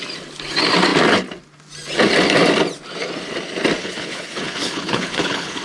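Radio-controlled Enduro Trail Walker crawler truck driving along a dirt trail, its small electric motor and gears whining. There are two louder, rougher bursts about a second and two seconds in, then it runs on more quietly.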